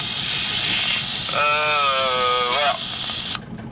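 Marine VHF radio loudspeaker hissing with reception static, carrying a long drawn-out hesitant voice sound from the distant sailor in the middle. The static cuts off suddenly near the end as the transmission ends.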